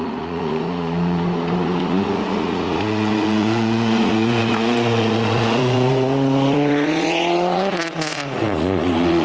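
Mazdaspeed Protege5's turbocharged four-cylinder through a straight-pipe exhaust, accelerating hard toward the listener on a loud, climbing engine note. About seven and a half seconds in it passes, and the note drops sharply with a brief cluster of sharp cracks. It carries on at a lower pitch as the car pulls away.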